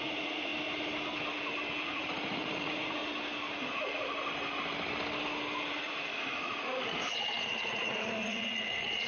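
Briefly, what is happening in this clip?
Electric hand mixer running steadily.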